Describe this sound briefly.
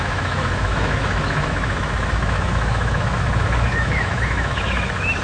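Steady low outdoor rumble.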